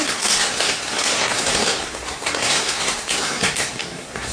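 Wrapping paper rustling and crinkling, with irregular small crackles and tape handling, as gifts are being wrapped by hand.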